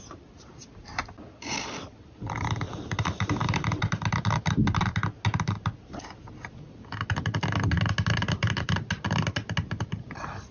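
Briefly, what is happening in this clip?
A small flat-blade screwdriver tip scratching lines through the paint of a small painted square, making quick, packed scraping clicks. A few separate scratches come first.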